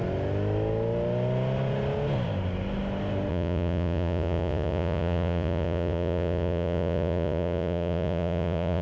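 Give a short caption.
Kawasaki Z900's inline-four engine pulling steadily on the road.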